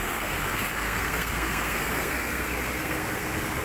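Small waterfall on a mountain stream, white water rushing and splashing over boulders: a loud, steady rush.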